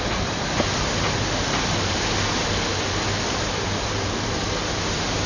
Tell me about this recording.
soundscapes of the rainy season...